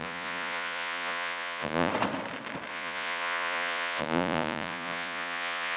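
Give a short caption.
Daytime fireworks display.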